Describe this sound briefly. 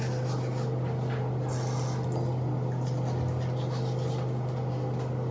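Manual toothbrush scrubbing teeth in quick back-and-forth strokes, over a steady low hum.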